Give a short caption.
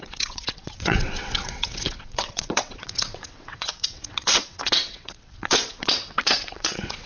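Close-miked wet mouth sounds of a lollipop being sucked and licked: irregular sharp lip smacks and tongue clicks.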